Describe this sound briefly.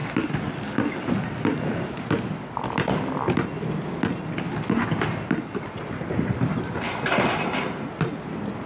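Basketball being dribbled on an asphalt court.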